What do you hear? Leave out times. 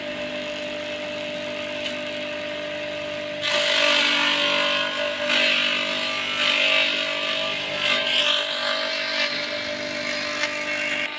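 Homemade wooden-box chopper shredding papaya leaves and stalks.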